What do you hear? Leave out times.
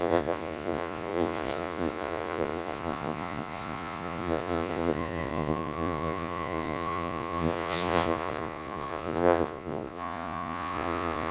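Motorcycle engine running at low speed on a rough dirt track, with knocks and rattles from the bike going over bumps.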